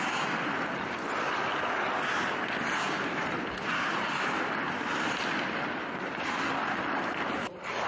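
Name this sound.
ice skates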